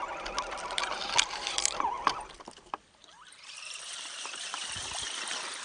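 RC scale crawler's motor and gears whining steadily, heard from a camera on the truck, with scattered clicks as it rolls over grass and gravel. Just under two and a half seconds in this cuts off and gives way to water trickling and splashing as the crawler wades through a shallow muddy stream.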